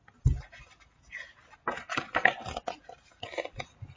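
Small hardback picture book being handled and opened: soft, irregular scratching and rustling of paper and card, with a dull knock a little under half a second in.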